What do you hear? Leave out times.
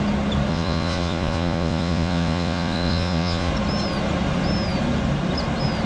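Tugboat's diesel engine running steadily with a low drone as the tug pushes against a ship's hull, with short high chirps now and then.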